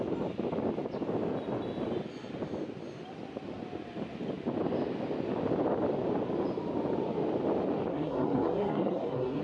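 Airbus A321-211's CFM56 turbofan engines roaring through touchdown and rollout, louder from about four and a half seconds in, with wind buffeting the microphone.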